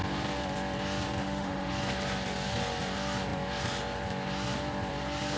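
Grass trimmer engine running steadily as the nylon cutting line sweeps through grass, with a swishing hiss rising on each pass, about once every second or two.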